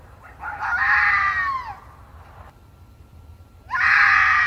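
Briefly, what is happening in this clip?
Red fox screaming: three harsh, high calls.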